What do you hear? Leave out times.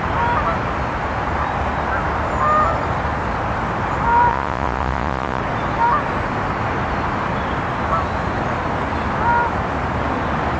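Waterfowl calling.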